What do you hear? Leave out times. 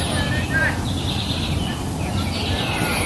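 Outdoor riverside ambience: a steady low rumble with scattered faint bird chirps.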